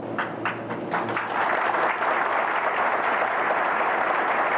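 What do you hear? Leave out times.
Audience applauding.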